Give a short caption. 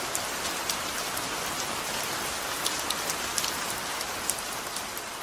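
Recorded rain ambience.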